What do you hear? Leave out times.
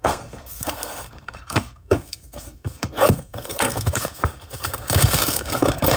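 Cardboard trading-card box being handled and opened: a string of knocks and scrapes against the table.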